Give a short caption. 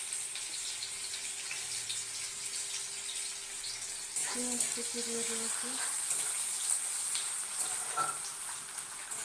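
Onions and a bay leaf sizzling in hot oil in a steel kadai: a steady hiss with small crackles, and a steel spatula scraping the pan as they are stirred.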